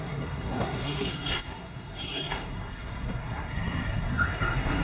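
Low, steady rumble of idling motor vehicles, growing louder over the last two seconds as an autorickshaw drives up close.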